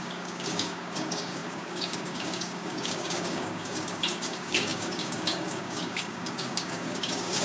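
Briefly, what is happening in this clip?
Tap water running into a stainless steel sink and splashing over a skinned sea snake as it is rinsed and rubbed by hand, with many small splashes and knocks.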